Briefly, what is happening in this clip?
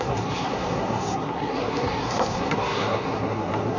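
2013 Jeep Wrangler's 3.6-litre V6 running as the Jeep is driven slowly, heard from inside the cabin as a steady hum. A few short sharp clicks break through.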